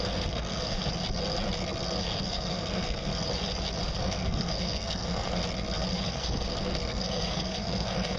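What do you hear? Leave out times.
Small boat's motor running steadily at a medium cruising speed under way on choppy water, with the rush of wind and water mixed in.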